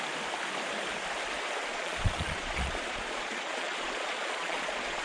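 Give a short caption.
Small stream running steadily over a shallow stony riffle, a constant rush of water.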